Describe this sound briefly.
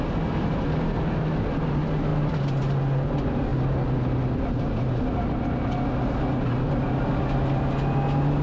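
Lancia Delta Integrale's turbocharged four-cylinder engine driven hard at high revs along a rally special stage. Its pitch holds fairly steady, dipping and climbing a couple of times as speed changes.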